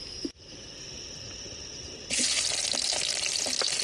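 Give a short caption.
Chopped vegetables frying in hot oil in a kadhai: a loud, even sizzle with small clicks of stirring.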